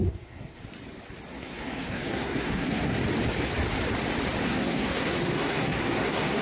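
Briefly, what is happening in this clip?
Heavy rain pouring steadily, with wind gusting against the microphone.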